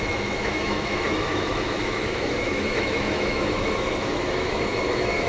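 Electric drive of a caravan's slide-out room running steadily as the room extends: an even mechanical rumble with a faint steady high whine.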